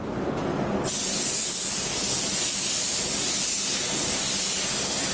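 Gravity-feed paint spray gun with a 1.6 nozzle, its air pressure dropped to 1 bar, spraying a light-to-medium first coat of high-build surfacer: a steady loud air hiss that comes on strongly about half a second in.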